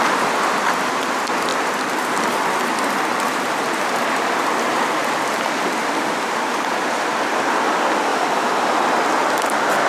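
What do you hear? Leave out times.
Outdoor street ambience on a residential street.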